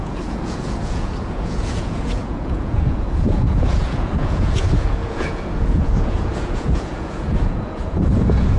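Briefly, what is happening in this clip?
Outdoor walking ambience: wind buffeting the microphone as a gusty low rumble.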